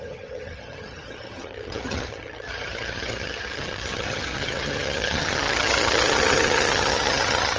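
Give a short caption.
Ford Transit 2.4 turbo-diesel engine (FXFA) running.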